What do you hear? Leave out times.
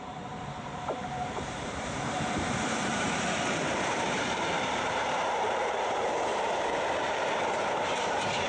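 Freight train of tank wagons and sliding-wall box wagons hauled by a Railion class 145 electric locomotive passing close by at speed.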